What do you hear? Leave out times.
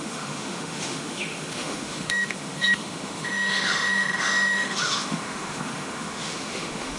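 Digging knife cutting and scraping into grassy soil as a deep target is dug.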